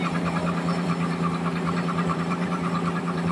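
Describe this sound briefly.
Band sawmill running steadily, a constant low hum with no pauses or changes.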